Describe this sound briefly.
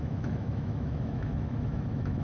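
Inside an intercity coach at highway speed: steady low engine and road rumble with a few faint ticks.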